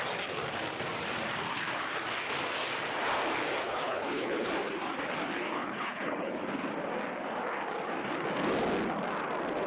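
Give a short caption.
Aircraft engine noise from a display flypast.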